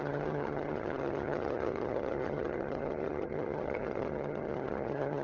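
Kyosho Fazer Chevelle RC drift car running across concrete, making a steady engine-like running sound.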